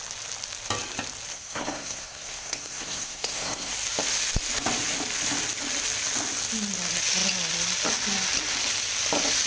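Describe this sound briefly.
Bitter gourd, onions and fried potatoes sizzling in oil in a wok, with a spatula stirring and scraping through them and scattered sharp clicks against the pan.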